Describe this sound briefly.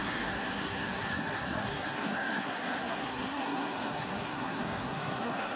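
Boeing 777-300's twin jet engines running at low power: a steady loud rush with a whine that slowly falls in pitch.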